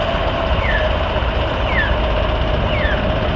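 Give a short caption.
Motorcycle engine running at a steady pace with road and wind noise on the microphone.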